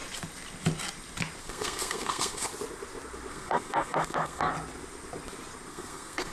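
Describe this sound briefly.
Kitchen prep on a wooden cutting board: scattered knocks and utensil clatter.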